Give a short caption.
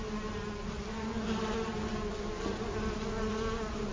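A swarm of honeybees buzzing as they forage: a steady, slightly wavering hum of many wingbeats.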